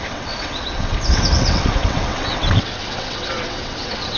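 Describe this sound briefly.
Songbirds singing in the surrounding scrub.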